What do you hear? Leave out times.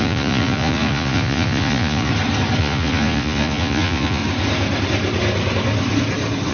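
Car engine idling steadily, a loud, even running sound with no revs.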